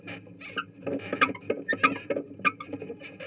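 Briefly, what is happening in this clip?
Running gear of a Jamesway 8500-gallon manure tanker rolling over snow: many irregular clicks and rattles over a steady low rumble.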